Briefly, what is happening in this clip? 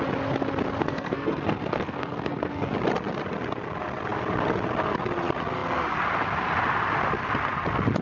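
Two cars' engines run side by side at a steady cruise.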